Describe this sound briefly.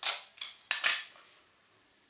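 A sheet of paper being rolled into a tube and handled.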